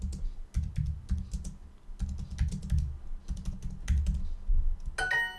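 Typing on a computer keyboard: irregular quick keystrokes. About five seconds in, a short bright chime from the language-learning app marks the answer as correct.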